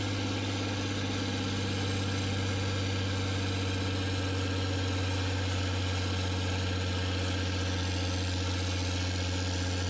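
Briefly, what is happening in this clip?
A 40-year-old John Deere tractor's diesel engine running steadily, loud and even.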